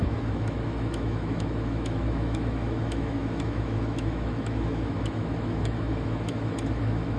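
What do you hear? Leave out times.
Fluid transfer pump running with a steady hum, pumping automatic transmission fluid from the bottle through a clear tube into the transmission's dipstick tube.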